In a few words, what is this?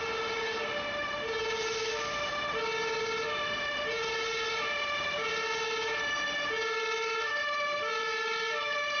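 fire engine siren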